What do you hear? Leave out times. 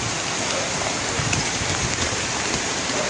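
Heavy rain pouring steadily onto wet pavement, an even hiss with a few faint ticks of drops.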